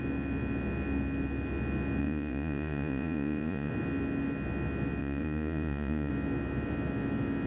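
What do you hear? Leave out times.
Cabin noise of an Airbus A320-214 in flight: a steady drone of airflow and CFM56 engines, with several constant whining tones laid over a low rumble.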